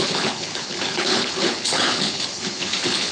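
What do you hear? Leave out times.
Plastic shipping bag crinkling and rustling in irregular bursts as it is cut and torn open by hand.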